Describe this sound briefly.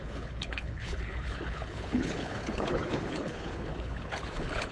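Small waves washing against the jetty rocks and wind buffeting the microphone, with scattered short splashes and clicks.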